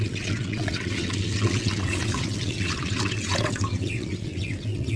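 Milk pouring from a plastic jug into a large aluminium pot, a steady splashing trickle into the milk already in the pot.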